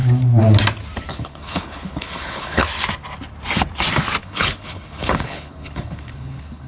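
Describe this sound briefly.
Paper gift bag rustling and crinkling in quick, uneven scrapes as it is handled and a box is taken out of it.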